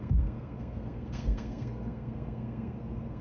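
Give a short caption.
Brick pavers being set by hand into a bed of mortar: a few dull low thumps as bricks are placed and pressed down, and a couple of short scrapes, over a steady low hum.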